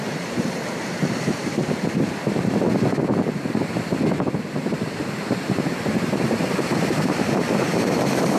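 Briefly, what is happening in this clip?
Hurricane swell breaking as surf, a steady rushing wash of waves with wind gusting on the microphone.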